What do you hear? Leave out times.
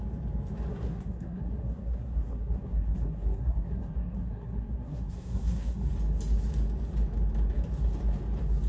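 Steady low rumble under scattered rustling and light knocks as the nylon fabric and poles of a beach tent are handled.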